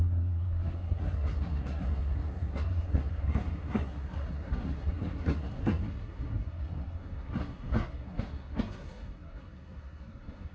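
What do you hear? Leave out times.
KiHa 147 diesel railcar passing beneath.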